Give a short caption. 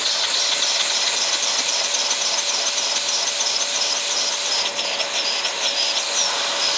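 Vacuum cleaner running, its suction drawing air through a Lego single-cylinder vacuum engine.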